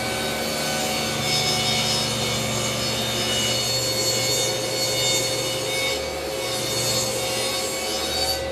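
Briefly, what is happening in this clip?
Table saw cutting a groove along solid-wood cabinet door stiles, a rough ripping noise over the steady whine of the spinning blade.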